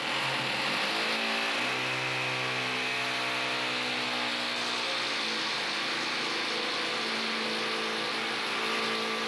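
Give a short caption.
Electric rotary hammer drill boring a hole into ceramic wall tile.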